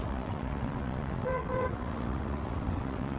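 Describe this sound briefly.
Road traffic: cars and minibuses pass one after another, their engine and tyre noise swelling and fading.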